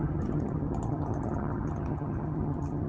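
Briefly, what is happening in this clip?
Distant helicopter flying low: a steady engine hum with a fast, even rotor beat. A few low thumps and scattered faint clicks sit on top.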